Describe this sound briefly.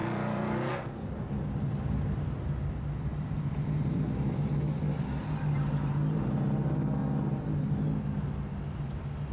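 Rally car engine running steadily at low revs, heard from inside the caged cabin while driving slowly in traffic, with voices over it at times.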